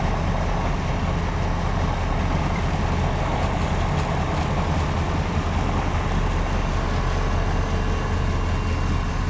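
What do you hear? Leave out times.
Diamond DV20 Katana's Rotax 912 four-cylinder engine and propeller running steadily at low taxiing power, heard from inside the cockpit, with a constant low drone.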